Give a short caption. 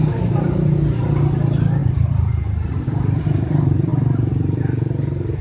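A motor vehicle engine running steadily.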